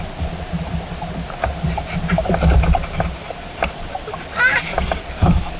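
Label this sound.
boat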